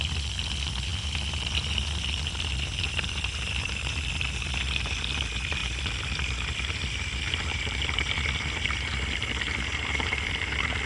Sound effects > Objects / House appliances
A hydrophone recording of water running from a tap into a washing up bowl.